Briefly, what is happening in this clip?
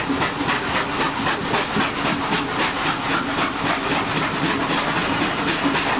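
Steam locomotive working hard up a grade as a banking engine: a fast, even beat of exhaust chuffs with hissing steam, together with the carriages' wheel and rail noise.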